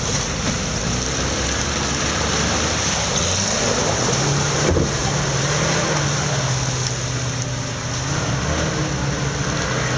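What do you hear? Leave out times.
Suzuki Samurai 4x4's engine revving as it drives through a creek, water splashing and rushing around the wheels.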